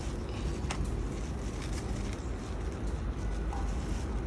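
Steady low background rumble, with one faint click about half a second in as plastic parts are pushed together with pliers while a fuel filter is seated into a motorcycle fuel pump assembly.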